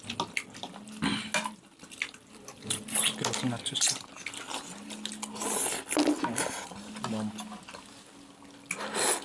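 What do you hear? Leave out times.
Metal spoons clinking and scraping against bowls as several people eat noodles, with slurping and chewing.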